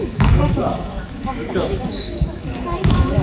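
A basketball bounced on a sports hall floor: two loud bounces, about half a second in and again near the end, over people talking in the hall.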